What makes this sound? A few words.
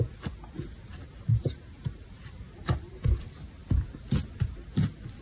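clay pressing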